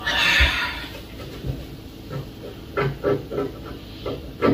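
Wet wipe rubbed over a stainless-steel dishwasher door, faint: a soft swish of wiping in the first second, then a quick run of short rubbing strokes with a slight squeak in the last two seconds as a spot is scrubbed and scraped off.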